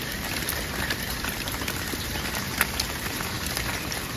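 Water drops pattering steadily onto wet rock: an even hiss with many small scattered ticks.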